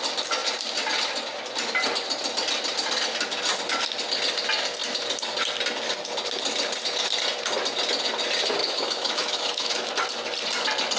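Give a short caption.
Cashew nut shelling machine running: its spring-loaded cutting heads and rollers work in a steady, rapid clatter of dense clicks and knocks as split cashew shells drop onto the mesh tray, with a faint steady hum underneath.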